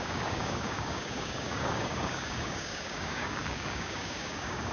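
Steady rushing of ocean surf mixed with wind buffeting the microphone.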